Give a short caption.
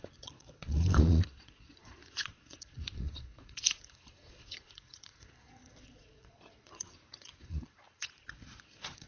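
Close-up mouth sounds of someone biting and chewing cold McDonald's fried chicken: many short wet clicks and crunches.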